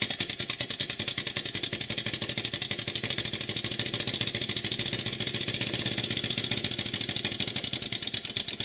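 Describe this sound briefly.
Reeves Warrior-type model steam engine running on compressed air, its exhaust beating at a fast, even rhythm.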